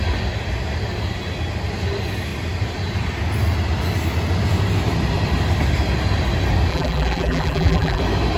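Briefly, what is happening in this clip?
Florida East Coast Railway freight cars (covered hoppers, tank cars and ballast hoppers) rolling past at steady speed: a continuous low rumble of steel wheels on rail, with a few sharp clicks.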